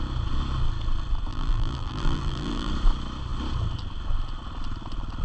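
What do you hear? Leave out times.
KTM enduro motorcycle ridden along a dirt trail, its engine revving up and easing off with the throttle, with clatter from the bike over rough ground.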